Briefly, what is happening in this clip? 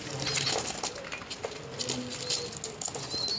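Spotted dove chick fluttering its wings while being hand-fed, with quick rustling flaps and clicks.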